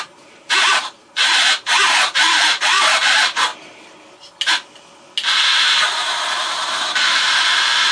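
Small RC servo driving the elevator pushrods in a run of short whirring bursts, then whirring steadily for about four seconds near the end, while it is tested and centred.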